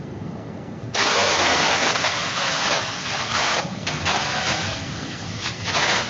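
Rustling, hissing noise that starts suddenly about a second in, holds for about two seconds, then comes back in several short bursts before dying down near the end, over a faint background hiss.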